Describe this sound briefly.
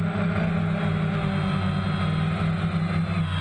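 Drone's electric motors and propellers running in flight, heard through the onboard camera as a loud, steady hum whose pitch wavers slightly as the throttle changes.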